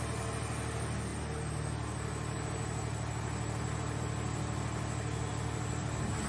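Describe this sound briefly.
Gasoline engine of a mobile hydraulic car baler running steadily while the press flattens a car shell.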